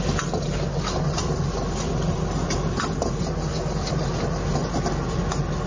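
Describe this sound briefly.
Steady rushing noise of a commercial kitchen's gas wok range, with a steel ladle scraping and clinking against a steel wok as vegetables are stir-fried, a few sharp clinks scattered through.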